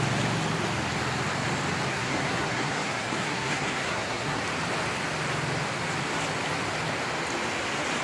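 Fast-flowing floodwater rushing along a street: a steady, unbroken rushing noise with no let-up.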